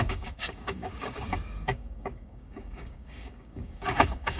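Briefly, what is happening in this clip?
A hand-held Torx driver undoing the two T20 bolts under a plastic steering-column cowling.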